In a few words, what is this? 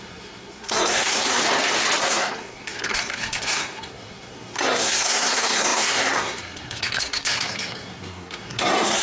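weaving machine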